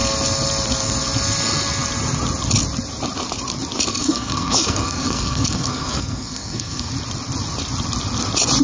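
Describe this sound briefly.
Mountain bike tyres crunching and crackling over packed snow and slush, a steady gritty noise with scattered small clicks.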